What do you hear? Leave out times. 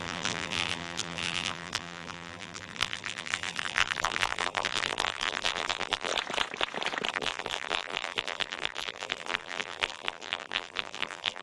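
A burning grand piano: the fire crackles loudly and densely, a steady stream of fine snaps and pops.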